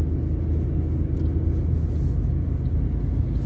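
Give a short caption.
Steady low rumble of a car's engine and tyres heard from inside the cabin while driving along a town road.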